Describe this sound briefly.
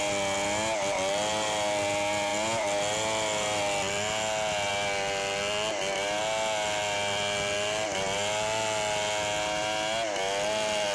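Stihl 070 two-stroke chainsaw at full throttle, ripping lengthwise through a hard red meranti log. It runs without a break.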